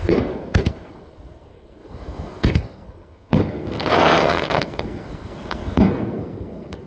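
5-inch canister firework shells with tails going off: a string of sharp booms, about five loud ones and a couple of fainter ones, with a rushing hiss of about a second after the fourth boom.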